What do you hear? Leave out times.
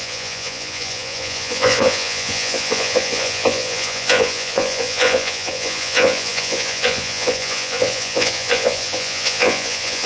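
Chopped onions sizzling in hot oil in a pan as they fry toward golden.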